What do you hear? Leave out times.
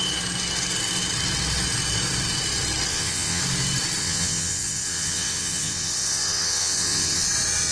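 Makita GA9020 9-inch angle grinder, freshly rebuilt with a new bearing, spinning up with a rising whine.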